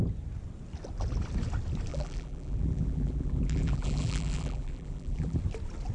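Strong wind buffeting the microphone, with a hooked rainbow trout thrashing and splashing at the water's surface in two spells, one starting about half a second in and another around three and a half seconds in.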